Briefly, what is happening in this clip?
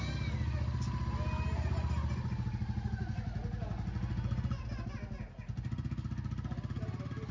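Motorcycle engine running close by with a steady low beat, revved slightly as the bike pulls away.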